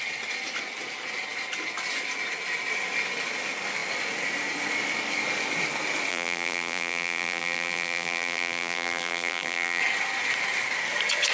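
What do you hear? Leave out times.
OO gauge model train running on the layout's track: the locomotive's electric motor whines steadily while the wheels rattle over the rails.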